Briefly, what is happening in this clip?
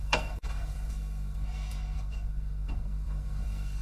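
A wooden spatula clicking and scraping against a non-stick frying pan as a crepe is loosened and turned.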